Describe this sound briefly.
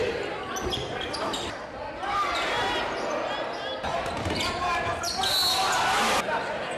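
Basketball dribbled on a hardwood gym floor, the bounces mixed with players' and spectators' shouting and chatter echoing around a large gym.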